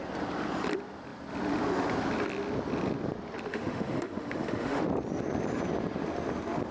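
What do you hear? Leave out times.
Riding noise on a bicycle-mounted camera: a steady rush of wind and road noise with frequent knocks and clicks.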